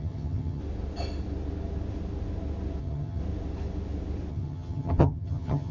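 Steady low rumble of a car heard from inside the cabin, with a loud thump about five seconds in and a smaller one just after.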